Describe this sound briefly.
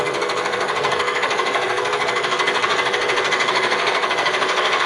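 Milling machine with a 3/4-inch roughing end mill taking a five-thousandths cut across cast iron: a steady, rattling cutting noise over the running machine.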